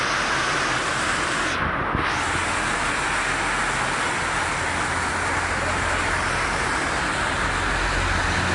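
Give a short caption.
Heavy rain drumming steadily on a corrugated metal roof, an even hiss throughout.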